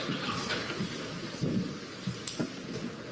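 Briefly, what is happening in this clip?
Courtroom movement noise as people stand and the jury files out: shuffling feet, rustling and chair sounds.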